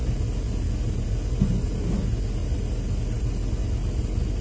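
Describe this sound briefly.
Diesel engine of a motor grader running with a steady low rumble.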